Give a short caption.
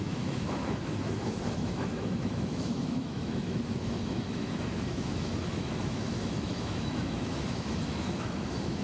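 Empty covered hopper cars of a grain train rolling past close by: a steady rumble of steel wheels on rail, with clickety-clack over the rail joints and a faint high wheel squeal.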